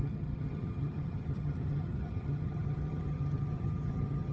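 Cabin noise inside an Airbus A220-300 in flight: a steady, loud, deep rush of airflow and its Pratt & Whitney PW1500G geared turbofan engines, with a couple of faint, steady whining tones above it.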